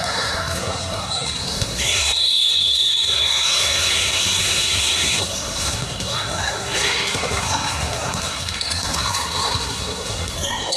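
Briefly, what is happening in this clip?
Basketball game on a hardwood gym court: a ball dribbling, players' footwork and voices calling out, echoing in the large hall.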